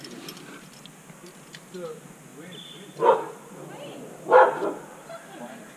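A dog barking twice, two short loud barks about three and four and a half seconds in.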